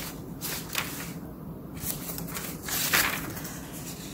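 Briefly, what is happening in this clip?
Paper pages and fabric flaps of a handmade junk journal being turned by hand: soft, irregular rustles and swishes, over a faint steady low hum.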